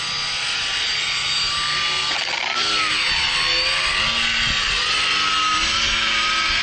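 Engines and propellers of two radio-controlled foam profile aerobatic planes, one gas-powered and one electric, buzzing overhead, their pitches rising and falling as the throttles are worked in hovers. A brief louder burst comes about two seconds in.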